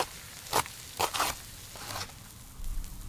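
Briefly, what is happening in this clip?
Open grill fire over hot coals crackling and popping with steaks searing on it, sharp irregular pops.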